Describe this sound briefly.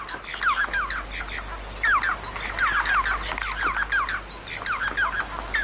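Small caged finches chirping.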